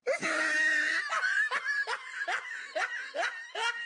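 A person laughing, a run of short bursts about three a second, each falling in pitch.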